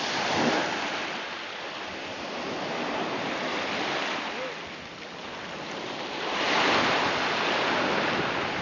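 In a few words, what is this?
ocean waves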